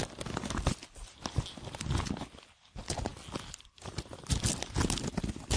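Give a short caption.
Footsteps crunching and rustling through dry leaf litter and undergrowth, an irregular run of crackles.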